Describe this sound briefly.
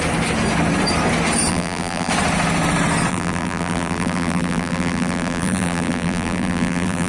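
Scania R580 heavy-haul truck and its long multi-axle trailer moving slowly past: a steady low diesel engine drone over the rumble of many tyres rolling on the road.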